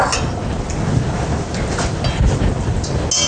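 A metal spoon clinking and scraping lightly against an enamelled pot while stirring melting ghee, a few scattered clinks over a faint background.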